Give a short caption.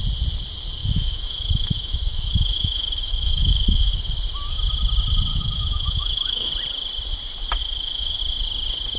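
Steady, unbroken high-pitched chorus of insects in the hills at dawn, with an irregular low rumble on the microphone underneath.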